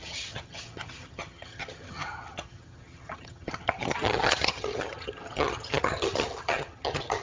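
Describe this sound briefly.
Close-up mouth sounds of eating frozen basil-seed ice: crunching and chewing with short crackles.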